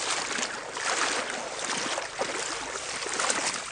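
Irregular sloshing and splashing of water as a person wades through shallow marsh water in waders, step after step, fading somewhat near the end.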